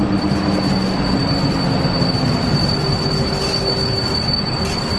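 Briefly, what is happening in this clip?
Electric train running over the rails with a steady rumble.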